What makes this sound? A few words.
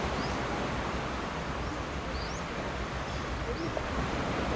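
ocean waves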